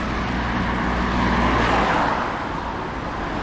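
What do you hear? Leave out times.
Road traffic on a wet street: cars pass with a hiss of tyres on wet asphalt.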